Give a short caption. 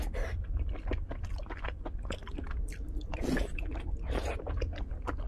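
Close-miked chewing of soft red-braised pork belly and rice: a dense, irregular run of wet mouth clicks and smacks, over a steady low hum.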